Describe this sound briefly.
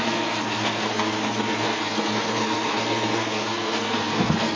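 Textile mill machinery running: long rows of multi-spindle yarn frames giving a steady hiss with low hums and a faint high tone.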